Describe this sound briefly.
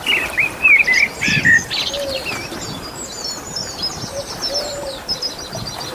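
Small birds chirping.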